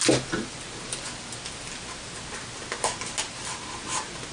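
Clear sticky tape pulled from a desk dispenser and torn off on its teeth, a short sharp rip at the start. After it come a few faint ticks and rustles as paper is pressed onto a cardboard tube.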